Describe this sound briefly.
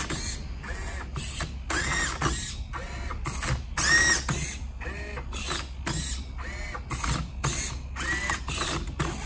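Servo-driven grippers of a 3D-printed Otvinta Rubik's Cube solving robot gripping and turning the cube through its solving moves.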